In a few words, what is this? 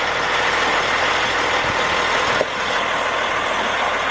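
truck engine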